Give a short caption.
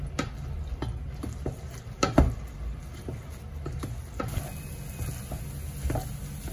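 Wooden spatula stirring risotto in a stainless steel saucepan, a soft scraping over a faint simmering sizzle.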